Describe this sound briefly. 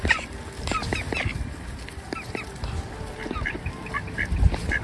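Mallard ducks quacking in quick runs of short calls, over and over, with some low rumbling underneath.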